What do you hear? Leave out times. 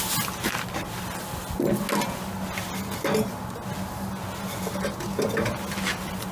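Gear being handled on a metal grill grate.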